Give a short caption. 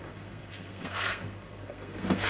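Knife slicing raw chicken breast on a wooden cutting board: a few faint, irregular soft cuts and taps of the blade against the board.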